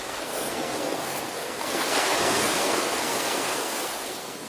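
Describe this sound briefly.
Small ocean waves breaking and washing up a sandy beach.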